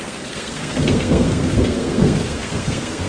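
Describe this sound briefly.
Steady heavy rain falling on a house roof, with thunder rumbling in repeated low swells.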